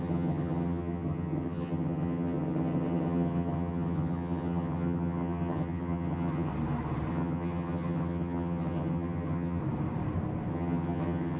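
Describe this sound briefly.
A car's engine and tyre noise while climbing a mountain road, the engine note drifting up and down.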